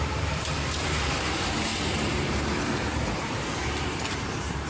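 Road traffic: a motor vehicle passing close by, its noise swelling to a peak about two seconds in and then fading, over a steady low traffic rumble. A couple of light clicks are heard, one early and one near the end.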